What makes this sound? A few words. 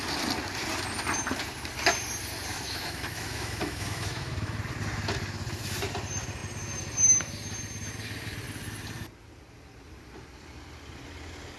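truck engine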